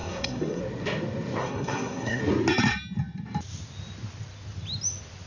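Busy kitchen clatter of dishes and utensils, with clinks and knocks. It cuts off abruptly about two and a half seconds in, leaving quieter outdoor ambience with a brief high chirp.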